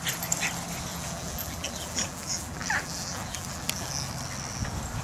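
Boston terrier puppy giving a brief whimper about three seconds in, over small clicks and rustling in the grass and a faint steady low hum.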